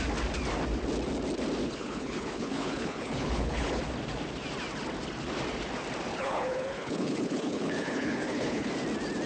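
Gatling gun firing in long rapid bursts on a western film soundtrack, with heavy booms of explosions near the start and about three and a half seconds in.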